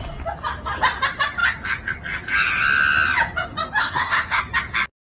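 Loud laughter in quick pulses, with a high drawn-out cry in the middle, cutting off suddenly near the end.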